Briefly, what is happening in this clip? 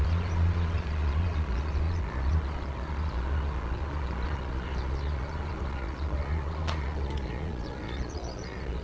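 Outdoor ambience dominated by a low, unsteady wind rumble on the microphone, with a few faint, scattered bird calls.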